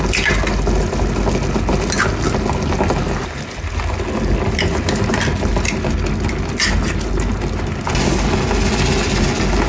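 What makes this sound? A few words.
simmering sauce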